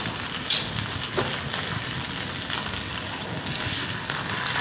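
Bacon frying in a cast iron skillet: a soft, steady sizzle with a few small pops.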